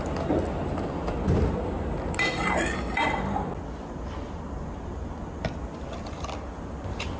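A plate laid over a plastic food tub and flipped over onto a counter: a dull thump, then about a second later two sharp clinks with a short ring, followed by a few faint taps as the tub is handled.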